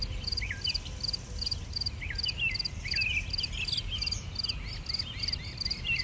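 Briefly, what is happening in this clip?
Crickets chirping in a steady pulsed trill, with birds giving many short, quick chirps over a low rumble.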